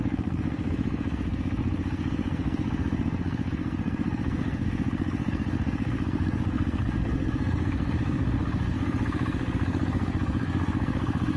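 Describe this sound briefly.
Single-cylinder diesel engine of a two-wheel hand tractor running steadily under load as it drags a levelling board through flooded paddy mud.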